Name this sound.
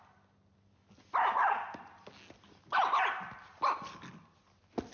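dog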